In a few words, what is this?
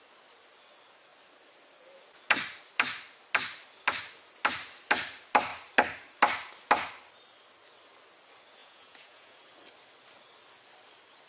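tool strikes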